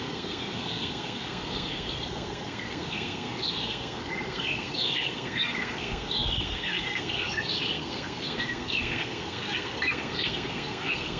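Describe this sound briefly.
Small birds chirping and calling throughout, many short high notes in quick succession, over a steady background hiss. A few low thumps stand out.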